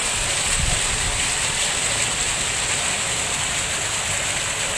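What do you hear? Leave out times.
An ornamental fountain splashes steadily, its water pouring and jetting into a basin.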